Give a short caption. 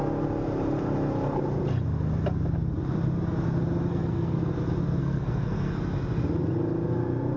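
Side-by-side UTV's twin-cylinder engine running hard on a dirt trail. Its pitch rises and falls repeatedly with the throttle, over a steady low rumble.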